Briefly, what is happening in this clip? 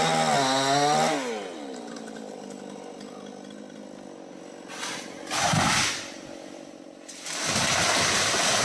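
Chainsaw engine revving up in about five bursts, its pitch sliding back down to a steady idle between them.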